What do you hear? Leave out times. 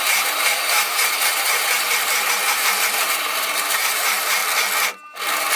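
Drill press running a hole saw that cuts steadily into a wooden block.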